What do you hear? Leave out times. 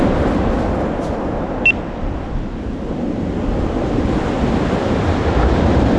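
Surf on a shingle beach, swelling and easing in slow waves, with wind rumbling on the microphone.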